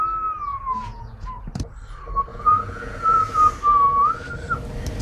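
A person whistling a mock bird courtship call: two wavering phrases held near one pitch, a short rise-and-fall and then a longer warbling one. A sharp click comes near the end.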